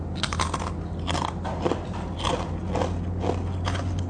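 Crispy fried peyek cracker, coated in salted egg, being bitten and chewed: a string of irregular crisp crunches, roughly two a second, over a faint steady low hum.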